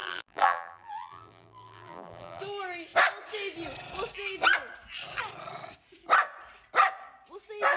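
Small dog barking repeatedly, in short sharp barks.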